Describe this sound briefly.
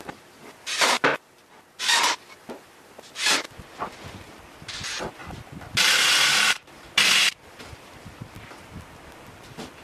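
Cordless drill run in a string of short bursts, drilling holes and driving screws, with quieter gaps between.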